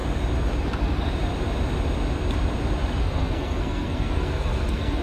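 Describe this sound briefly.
Steady low rumble of a ship under way on an open deck.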